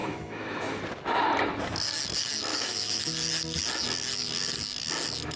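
Fly reel's drag buzzing as a hooked fish pulls line off against it, a steady high rasp that starts about one and a half seconds in and cuts off near the end.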